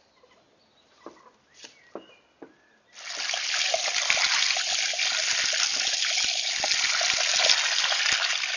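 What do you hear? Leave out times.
Dry onion skins crackling and tearing in short, irregular bursts as onions are peeled with a knife.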